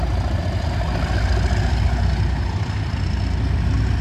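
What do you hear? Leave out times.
Class 37 diesel locomotive's English Electric V12 engine working under power as it pulls its train away.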